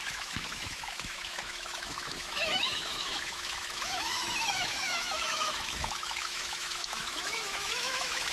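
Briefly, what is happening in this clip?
Small stream trickling and splattering over rock ledges, a steady hiss of running water.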